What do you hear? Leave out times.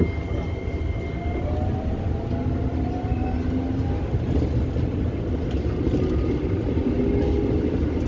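IGBT-VVVF inverter and traction motors of a KRL Commuterline electric train pulling away from a station, heard from inside the car.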